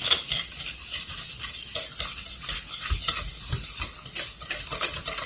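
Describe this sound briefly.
Stainless wire whisk beating egg yolks and sugar in a glass mixing bowl: fast, continuous clinking and swishing strokes against the glass.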